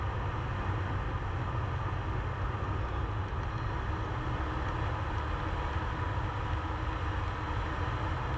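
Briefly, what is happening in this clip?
Air Tractor 502XP's turboprop engine and propeller running steadily in flight, heard from inside the cockpit: a loud, deep, unchanging engine noise.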